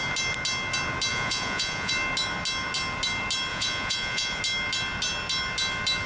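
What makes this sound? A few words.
crossing bell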